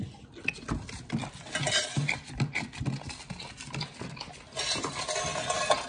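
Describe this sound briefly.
Pit bulls licking stainless steel divided feeding plates, the tongue and teeth clinking and scraping on the metal in quick irregular bursts.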